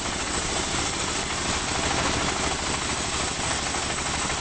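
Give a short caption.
Engine-driven portable bandsaw sawmill running and sawing a saman (rain tree) log, a dense steady mechanical noise with a constant high hiss.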